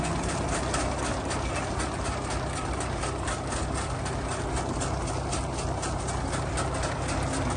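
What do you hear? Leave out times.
A John Deere 5045 tractor's diesel engine runs steadily under load while the potato harvester it pulls clatters continuously, its chain webs and elevator rattling as they lift soil and potatoes.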